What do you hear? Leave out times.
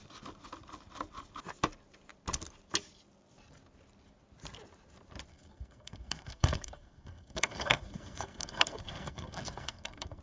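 Hands in nitrile gloves handling cables and plastic and metal parts inside an iMac G4's dome base: a busy run of clicks, rattles and rustling.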